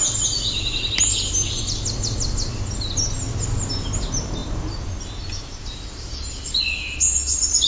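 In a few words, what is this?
bird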